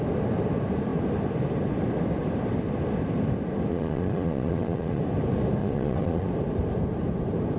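Surf breaking on a sandy beach, heard as a steady rushing noise, with wind buffeting the microphone.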